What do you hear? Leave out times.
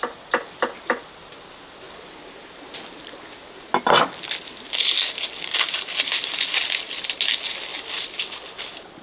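Chef's knife chopping bell peppers on a wooden cutting board.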